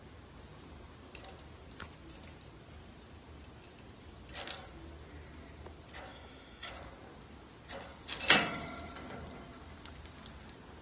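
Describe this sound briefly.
Light scattered clicks and clinks from a wire birdcage and its hanging toys.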